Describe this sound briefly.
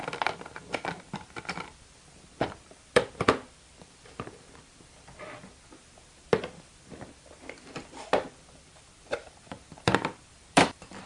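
Plastic cookie-cutter shapes, scissors and pencils clattering as they are handled and dropped into clear plastic storage boxes.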